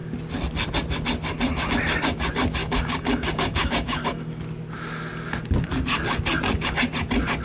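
A small hand saw with a thin blade in a frame rasping back and forth in quick short strokes through the plastic case of a screwless AC-DC power adapter to cut it open. The sawing pauses for about a second halfway through, there is a single sharp knock, and then the strokes start again.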